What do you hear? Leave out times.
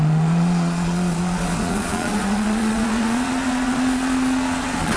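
Turbocharged Honda Civic VTi four-cylinder engine making a full-throttle pull in fourth gear.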